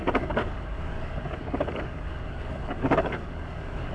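Car cabin noise while driving at about 75 km/h on a wet road: a steady low rumble of engine and tyres, with a few short louder sounds over it about half a second in, near two seconds and around three seconds in.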